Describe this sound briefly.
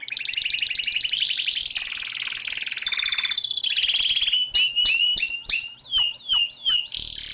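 Domestic canary singing.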